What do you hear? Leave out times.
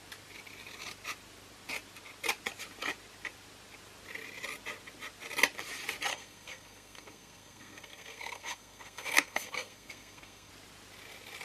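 Small craft scissors snipping short slits into paper along its fold lines: quiet, in several short runs of snips with pauses between.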